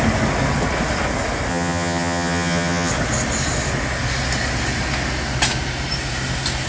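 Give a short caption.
British Rail Class 14 diesel-hydraulic locomotive D9520, its diesel engine running steadily as the locomotive moves slowly away along the platform.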